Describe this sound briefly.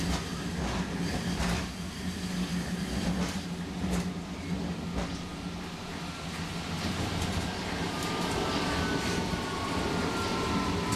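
Inside an Alstom Citadis Spirit light rail car running at speed: a steady low rumble of wheels on rail, with scattered clicks.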